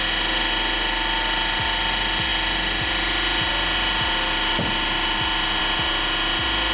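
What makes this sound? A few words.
hydraulic press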